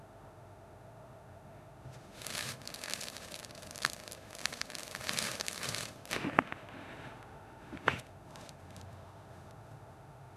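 Scratchy rustling lasting a few seconds, broken by several sharp clicks, with one last click after it dies away, over a faint steady hum.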